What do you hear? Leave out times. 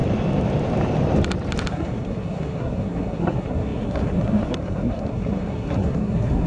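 Steady road and engine noise inside a bus cruising at highway speed, with a few faint clicks.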